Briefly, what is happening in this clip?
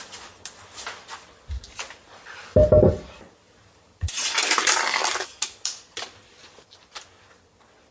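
Kitchen tap running.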